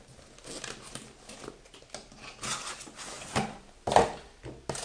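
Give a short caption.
Cardboard packaging being handled: box flaps rustling and scraping, with irregular clicks and knocks as small items are set down on a wooden table.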